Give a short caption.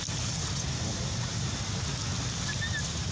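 A steady low rumble runs throughout.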